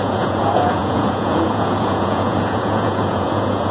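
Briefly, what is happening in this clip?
Steady running noise inside an automated airport people-mover train car: an even rumble with a low hum.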